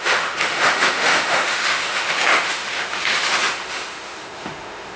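Scissors cutting open a white mailer bag: a sharp snip at the start, then a run of crinkling cuts with a couple of sharper snips. It fades to quiet about four seconds in.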